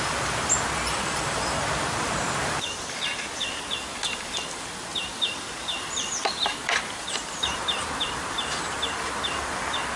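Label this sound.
songbird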